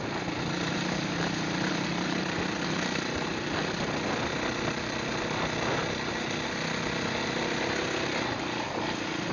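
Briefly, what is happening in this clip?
Off-road motorcycle engine running while riding a rough gravel track, its revs rising and falling with the throttle, with a brief louder rev late on.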